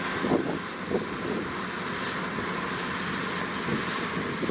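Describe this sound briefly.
Kubota DC105X combine harvester running while it cuts rice: a steady diesel engine drone with a few short knocks.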